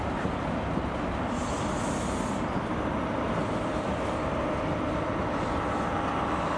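A GWR High Speed Train with a Class 43 diesel power car moving along the platform: a steady rumble of the coaches rolling over the rails and the diesel engine running. A brief hiss comes about a second in, and a steady whine joins from about four seconds in as the power car nears.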